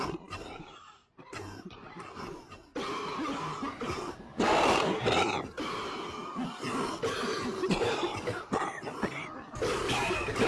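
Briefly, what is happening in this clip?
A person coughing and spluttering loudly and repeatedly. The stretches break off and restart abruptly, as if cut together.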